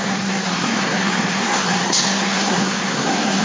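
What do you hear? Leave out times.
Steady low mechanical hum.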